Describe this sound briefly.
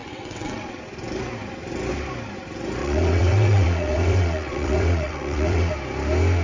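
Racer Corvus 50 moped's small engine running and revved in repeated pulses.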